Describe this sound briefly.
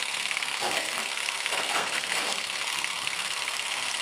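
A loud, steady hiss runs throughout, like a running motor or blower, whose source is not shown. Scattered short crackles and snaps of plastic sheeting and adhesive tape are heard as tape is unrolled and wound around a plastic-wrapped head.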